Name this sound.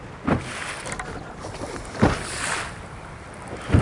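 waves on hull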